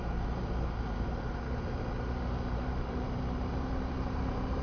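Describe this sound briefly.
BMW R1250 GS Adventure's boxer-twin engine pulling on the road, heard under heavy wind rumble on the microphone.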